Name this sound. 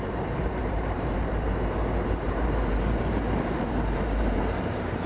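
train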